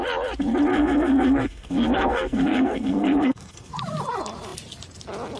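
A cat growling in several long, wavering stretches over about four seconds while it bites into food, then the sound drops much quieter.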